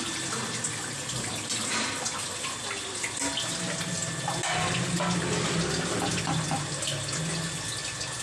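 Chana dal simmering in an aluminium pot on a gas stove, a steady bubbling hiss, as a spatula stirs it. The spatula knocks sharply against the pot twice, about three and a half and five seconds in.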